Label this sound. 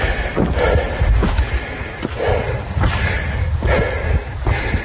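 footsteps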